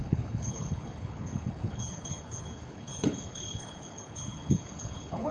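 Wind chimes ringing, a few clear high notes struck now and then and left to ring over a low background rumble. Two sharp clicks stand out, about three seconds in and near the end.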